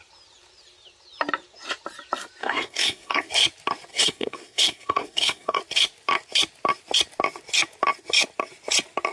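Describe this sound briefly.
A hand tool scraping across a wooden block.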